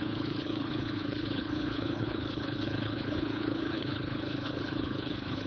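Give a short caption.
Off-road motorcycle engine ridden along a snow-covered track.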